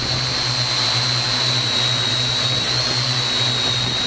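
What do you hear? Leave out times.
Parrot AR.Drone quadcopter's electric motors and propellers, heard from a camera mounted on the drone itself.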